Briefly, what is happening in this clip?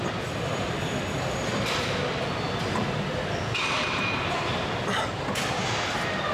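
Gym weights clanking and rattling several times during a set of rows, over a steady background hum.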